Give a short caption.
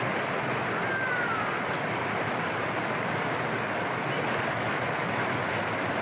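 A rocky mountain stream running over stones: a steady, even rush of water.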